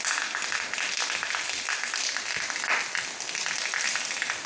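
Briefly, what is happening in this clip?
Steady rain falling on open ground, an even hiss made of countless small drop impacts, mixed with water pouring from a roof edge and splashing onto wet sand.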